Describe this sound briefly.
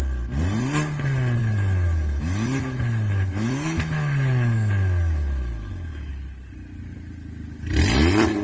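Porsche Macan 2.0T's turbocharged four-cylinder engine through a catless ARMYTRIX valved exhaust, revved in quick rises and falls in two sets of four, with sharp cracks on some of the revs.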